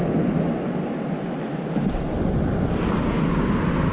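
Ocean surf breaking and washing up the beach, a steady rushing hiss, with wind buffeting the microphone; a brief knock about two seconds in.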